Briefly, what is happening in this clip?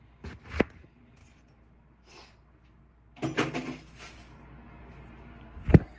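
Scattered knocks and clatters of kitchen food preparation on a plastic cutting board.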